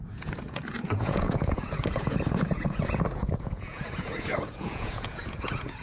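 A bass being hooked on a jig and reeled in to a kayak: a burst of rapid thumps and knocks about half a second in, easing to lighter handling clicks.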